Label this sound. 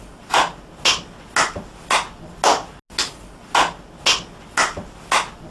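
clapping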